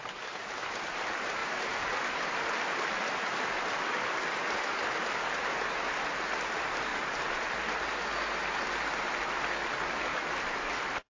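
Concert audience applauding, building over the first second and then holding steady, cut off abruptly near the end.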